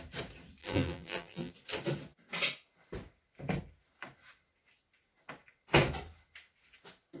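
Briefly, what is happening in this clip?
Metal tractor cab door and its glass pane being worked apart by hand.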